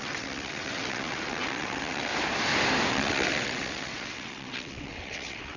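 Small ocean waves breaking and washing up the beach, swelling to a peak about three seconds in and then easing off, with wind buffeting the microphone and a few footsteps on pebbly sand.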